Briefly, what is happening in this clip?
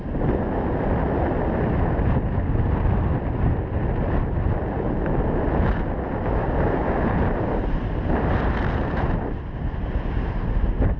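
Strong ridge-top wind buffeting the microphone in a steady rumble while a mountain bike rolls over grass, with a few faint knocks from the bike.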